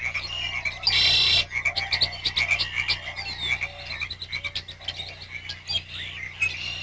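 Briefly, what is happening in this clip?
A chorus of frogs calling: a steady, rhythmically pulsing high trill throughout.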